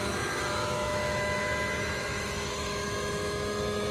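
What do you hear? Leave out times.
Align T-Rex 600 radio-controlled helicopter in flight: a steady rotor and drivetrain drone with held tones. The sound swells and eases, and its colour sweeps as the helicopter flies back and forth, closer and farther away.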